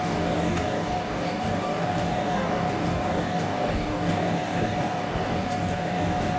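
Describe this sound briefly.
Steady machine hum with a constant mid-pitched tone and a few faint low knocks.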